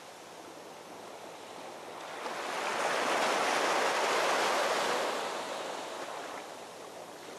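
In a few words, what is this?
ocean waves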